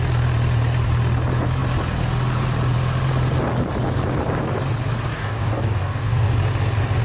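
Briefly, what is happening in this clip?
Engine of a vehicle driving at a steady pace, a constant low drone that shifts slightly in pitch a few times.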